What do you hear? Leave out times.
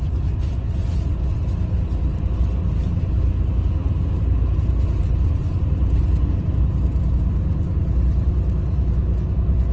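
Steady low rumble of a highway bus's engine and tyres on the road, heard from inside the passenger cabin.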